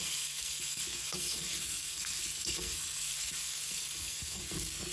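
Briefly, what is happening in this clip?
Pork pieces and onion sizzling as they fry in oil with spices in a steel kadai.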